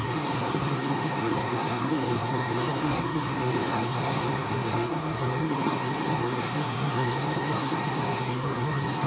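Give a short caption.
Wood lathe running at about 2,600 rpm with a steady whine, while a skew chisel shaves a glued pen blank wrapped in rubber bands. A high cutting hiss comes and goes as the chisel is pushed into the blank and drawn back.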